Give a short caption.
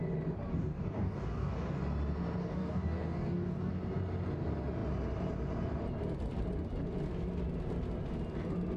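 VDL Commander single-deck bus under way, heard from inside the passenger saloon.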